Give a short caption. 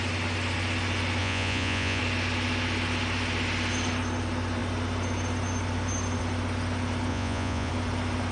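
JNR Class DE10 diesel-hydraulic locomotive's V12 diesel engine idling with a steady low hum.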